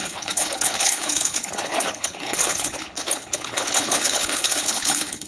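Tiny gumballs poured from a cardboard carton into a glass gumball-machine globe: a fast, continuous clatter of hard gumballs striking the glass and each other. It stops just before the end.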